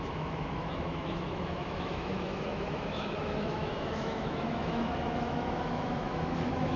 Rajiv Chowk, Connaught Place, New Delhi, India - (-34) Rajiv Chowk Metro Station
Rajiv Chowk Metro Station; platform atmosphere
sound posted by Katarzyna Trzeciak
6 February 2016, 14:17